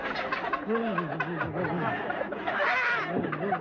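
Studio audience laughing, many voices at once, with a high-pitched cry rising out of the laughter about three seconds in.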